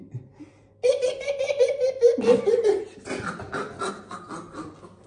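Young men bursting into loud, choppy laughter about half a second in, with sputtering as a mouthful of cinnamon powder is blown out during the cinnamon challenge.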